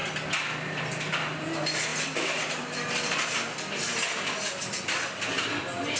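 Busy kitchen clatter: metal pots, pans and utensils clinking and knocking again and again, over a steady low hum.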